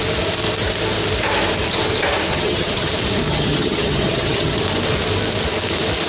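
Noodles and chicken sizzling gently in a non-stick frying pan over lowered heat: a steady frying hiss, with two faint ticks about one and two seconds in.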